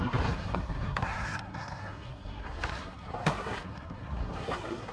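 Wind rumbling on the microphone, with scattered splashes and hard knocks as duck decoys are lifted dripping out of the water and dropped into a wooden boat.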